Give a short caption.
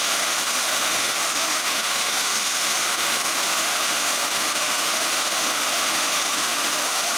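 Loud, steady hiss of steam from a standing steam locomotive, No. 53808, a Somerset & Dorset 7F 2-8-0.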